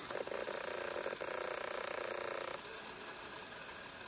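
Steady high-pitched chorus of rainforest insects, with a lower buzzing trill that joins just after the start and stops about a second before the end.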